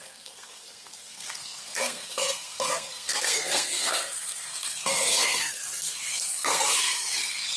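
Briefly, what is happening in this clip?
Metal spatula scraping and clanking against an aluminium wok as pieces of frog are stir-fried, with oil sizzling underneath.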